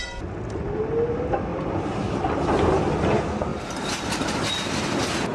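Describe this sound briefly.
Electric tram running along the rails.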